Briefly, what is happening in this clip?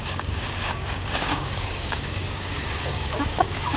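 Rice grains poured from a container into a plastic bucket, an irregular pattering rustle.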